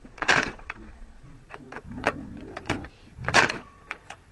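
M2 .50 caliber machine gun being charged by hand: the retracting handle is pulled back and released twice, each time ending in a loud metallic clack of the bolt going home, with lighter clicks and rattles of the handle and cover in between.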